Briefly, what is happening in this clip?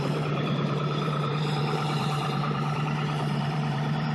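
2002 Ford F-250's 7.3 Powerstroke V8 turbo diesel idling steadily while still warming up from a cold start, breathing through a 4-inch MBRP exhaust with muffler.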